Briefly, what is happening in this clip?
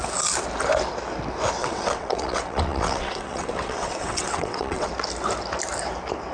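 Close-miked chewing and eating sounds of a person eating rice by hand: irregular small wet clicks and smacks of the mouth, with fingers mixing rice on the plate.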